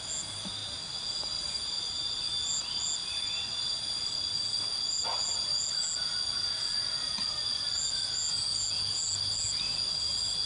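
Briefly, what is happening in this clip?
A steady chorus of insects trilling, several high continuous tones at once.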